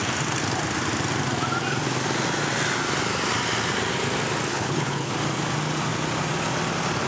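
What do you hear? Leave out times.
Small motorbike engine running steadily at low riding speed in dense street traffic, a constant low engine hum under road and traffic noise.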